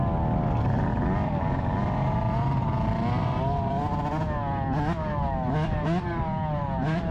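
Dirt bike engine running hard under the rider, its pitch climbing and falling as the throttle is worked, with quick throttle chops about four and a half, five and a half and six and a half seconds in. Other dirt bikes and quad ATVs ride alongside.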